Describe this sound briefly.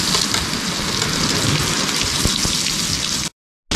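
Butter sizzling in a hot steel pan over campfire coals, a steady hiss.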